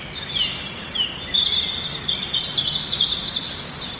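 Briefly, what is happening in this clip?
Woodland birdsong.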